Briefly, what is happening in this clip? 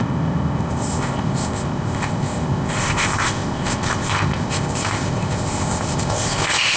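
Paper instruction booklet being handled and leafed through: soft rustles and crinkles.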